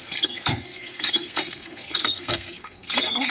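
Live mud crabs crawling over one another in a plastic bucket, their shells and legs clicking and scraping against each other and the bucket wall in quick irregular clicks, with short high squeaky chirps over them.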